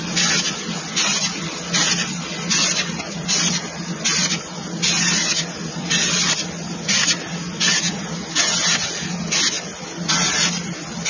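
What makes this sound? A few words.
plasma cutter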